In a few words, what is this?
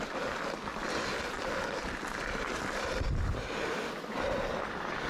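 wind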